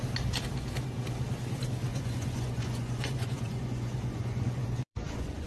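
Small metallic clicks as the big timing-chain roller is fitted onto the cylinder studs of a Hero Splendor Plus engine, over a steady low hum. The sound drops out for a moment near the end.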